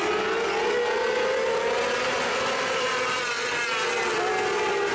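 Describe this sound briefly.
A pack of micro sprint cars' 600cc motorcycle engines running at racing speed, their pitch rising and falling as they go down the straights and through the turns.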